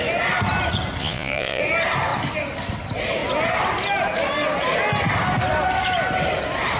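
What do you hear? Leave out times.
Basketball dribbled on a hardwood court, with low thuds now and then, under the continuous shouting and chatter of players and crowd in a large, echoing arena.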